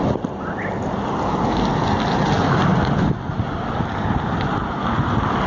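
Wind buffeting a phone microphone on a moving bicycle, with road and traffic noise underneath; the rush dips briefly twice.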